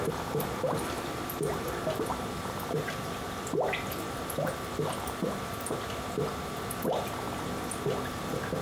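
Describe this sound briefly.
Air-operated treasure-chest aquarium ornament bubbling underwater, its lid lifting on the air.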